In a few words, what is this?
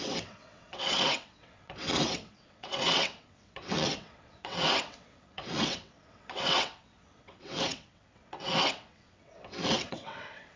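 knife sharpener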